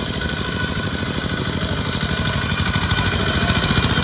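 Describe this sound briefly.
Single-cylinder diesel engines of two-wheel walking tractors running steadily under load as they haul trailers through deep rice-field mud, with a fast, even chugging.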